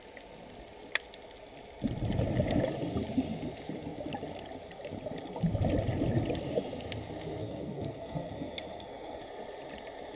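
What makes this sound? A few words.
scuba bubbles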